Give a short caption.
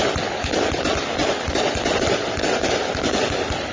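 Raccoon Fireworks Bird of Paradise 42-shot, 500-gram cake firing.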